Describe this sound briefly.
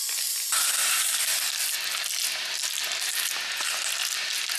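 A spatula stirring and folding thick chocolate cookie dough in a stainless steel bowl.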